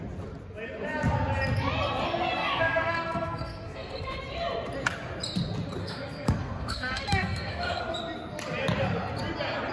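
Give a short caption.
Basketball bouncing on a hardwood gym floor during play.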